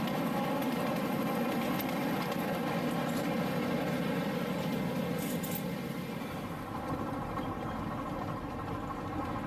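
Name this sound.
train engine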